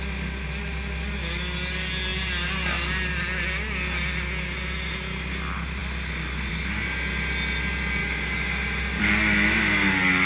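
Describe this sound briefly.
Motocross bike engine idling steadily.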